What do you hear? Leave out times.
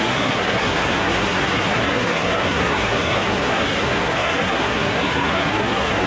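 Steady wind blowing through trees, a continuous rustling rush of leaves and branches.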